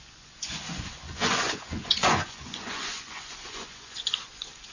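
Close-up mouth sounds of someone chewing a cheese-sauce-soaked burger: wet chewing and smacking. Louder spells come around one and a half and two seconds in, and small wet clicks follow near the end.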